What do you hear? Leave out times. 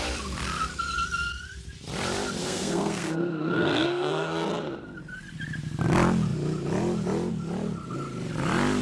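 KTM 1290 Super Duke R Evo's V-twin engine revving up and dropping back over and over as the bike drifts, with tires squealing at several points.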